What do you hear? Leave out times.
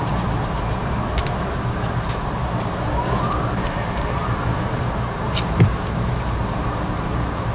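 A small plastic propeller being twisted by hand onto a thin metal shaft: a run of fine light ticks.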